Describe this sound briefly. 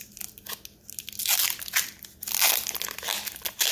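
Clear plastic protective wrap being peeled and crinkled off a wristwatch, in a series of short crackling bursts.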